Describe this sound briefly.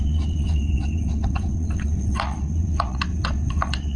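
Screwdriver and plastic parts of a moulded case circuit breaker clicking and tapping as its rotary handle assembly is unscrewed and worked loose: scattered sharp clicks.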